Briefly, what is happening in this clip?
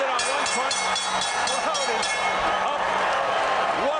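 Arena crowd noise with shouting voices.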